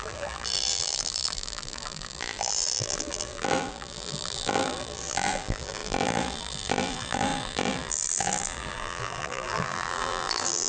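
Sperm whale clicks heard underwater: a series of sharp, loud clicks, about two a second through the middle stretch, over a steady underwater hiss, with short high buzzing bursts in between.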